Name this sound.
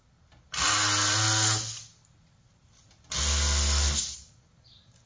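multi-tool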